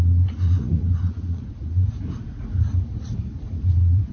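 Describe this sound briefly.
Felt-tip marker drawing on a paper towel: faint, short scratchy strokes with soft bumps from the table.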